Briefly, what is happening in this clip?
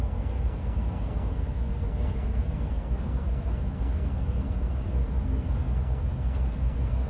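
Scania coach driving along a toll road: a steady low rumble of engine and road noise, heard from inside the bus.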